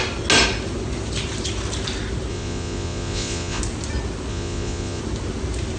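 Two sharp clanks of a metal baking tray about half a second apart, each ringing briefly, as it is moved on the counter. Then only faint small ticks and rustles from hands shaping sticky candy.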